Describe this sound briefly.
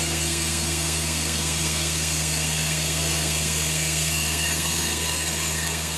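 Band sawmill running steadily.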